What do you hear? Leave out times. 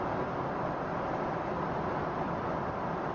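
Steady cabin noise of a Boeing 777 in cruise flight, heard inside the cabin: the even rush of jet engines and airflow past the fuselage, unchanging throughout.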